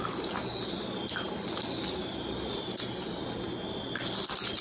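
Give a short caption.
A person chewing a mouthful of chicken biryani close to the microphone.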